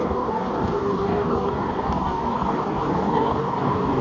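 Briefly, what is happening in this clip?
Ford 600 tractor's four-cylinder engine running steadily on its first run after sitting for 20 years.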